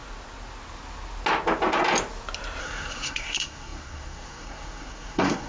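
Small steel gearbox parts clinking as they are handled and set down on a steel bench: a quick cluster of clinks and rattles about a second in, then a single sharp clink near the end.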